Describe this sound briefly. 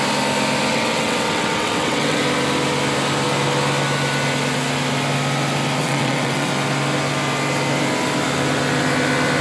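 Vangroenweghe FG 650 wide-belt calibrating sander running: its motors and sanding belts give a loud, steady hum with a few held tones over a broad hiss.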